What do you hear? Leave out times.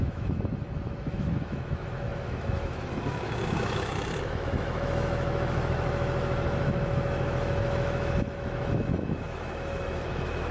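CASE W20C wheel loader's diesel engine running while the bucket and loader arms are cycled to work the hydraulics.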